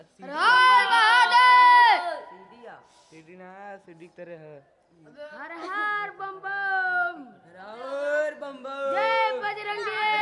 Ghats of Varanasi, Ghasi Tola, Varanasi, Uttar Pradesh, Inde - Benares - Varanasi
Benares
Prière du soir.